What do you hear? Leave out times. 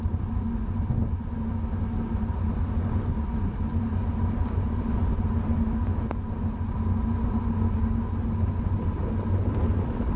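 Wind buffeting the microphone of a bike-mounted camera with wet-road tyre hiss, as a bicycle descends a rain-soaked road at about 30 mph. There is a steady low rumble throughout.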